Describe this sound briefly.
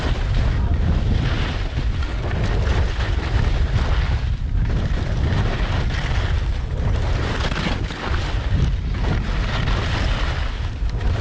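Wind buffeting an action camera's microphone while skiing fast.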